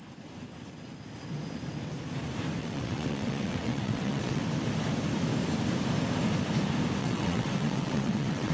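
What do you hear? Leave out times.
A freight train of loaded double-deck car-carrier wagons rolling past on the rails: a steady, loud rumble of wheels on track.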